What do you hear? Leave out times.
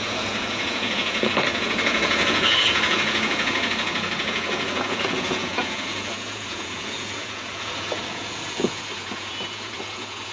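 Scattered metallic clicks and rattles of a saw chain being handled on a chainsaw guide bar while it is fitted and adjusted with a screwdriver.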